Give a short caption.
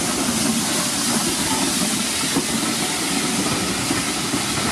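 Steam train passing on the embankment: steam hissing over the rumble of the carriages, with wheels clicking on the rail joints.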